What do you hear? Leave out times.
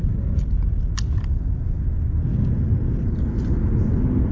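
Steady low outdoor rumble, with a few light clicks as the fishing rod and reel are handled.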